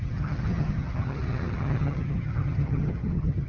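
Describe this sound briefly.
Wind buffeting a GoPro's microphone on a fast downhill mountain-bike descent, mixed with the rumble of tyres rolling over a dirt trail. Short clatters from the bike come over bumps.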